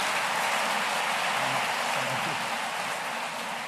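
Audience applauding, a steady dense clatter of many hands clapping that begins to die down near the end.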